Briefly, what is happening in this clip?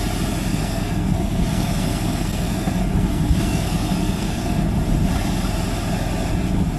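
Engine of a van-mounted high-pressure sewer jetter running steadily, driving the water pump while the jetting hose is fed down a drain.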